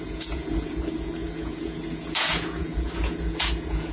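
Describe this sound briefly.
Handling noise: about eight short clicks and rustles spread irregularly over a faint steady hum.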